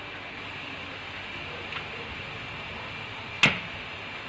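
Two sharp knocks of a kitchen utensil against a mixing bowl, the second louder, about a second apart near the end, over a steady background hiss.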